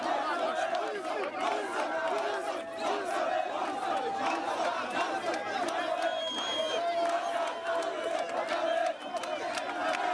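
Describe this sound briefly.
Dense crowd of football fans shouting and cheering close around, many voices at once.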